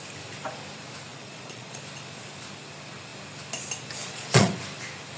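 Kitchen utensils knocking against a glass mixing bowl: a few faint clicks and one louder sharp knock about four and a half seconds in, with a smaller one near the end.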